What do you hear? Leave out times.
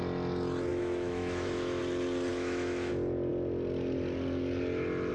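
An engine running steadily at constant speed, with no revving or changes in pitch.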